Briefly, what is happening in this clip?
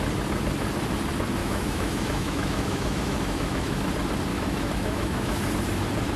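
An engine running steadily, holding the same speed throughout, with a constant rushing noise over it.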